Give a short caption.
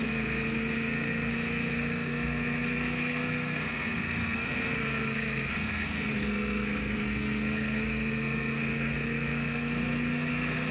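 Yamaha R1 sport bike's inline-four engine running under way.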